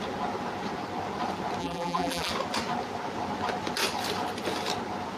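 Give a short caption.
Scattered sharp clicks and light knocks from an inline speed skate frame and its wheels being handled and set against a wooden table.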